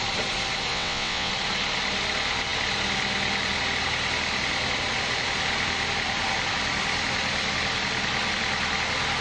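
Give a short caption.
Band sawmill running steadily, its blade cutting lengthwise through a teak log, a loud even machine noise with no pauses.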